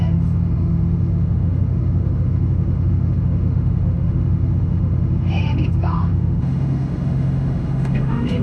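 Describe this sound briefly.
Tractor engine running steadily under load while pulling a forage harvester chopping corn for silage.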